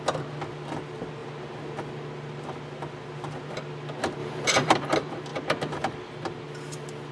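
A screwdriver and small metal hardware clicking and knocking as the screws of the shift boot retainer ring around the gear lever are fitted and tightened. A run of quick clicks comes about four to five and a half seconds in, over a steady low hum.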